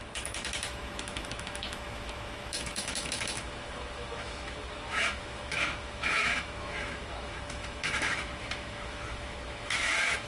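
Keys being pressed on homemade calculator keypads: two quick runs of clicks in the first four seconds, then several separate, shorter presses.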